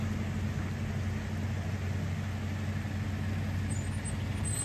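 Steady low hum of an idling engine over an even rushing hiss of fast-flowing river water.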